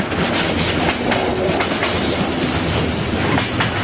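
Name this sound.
freight train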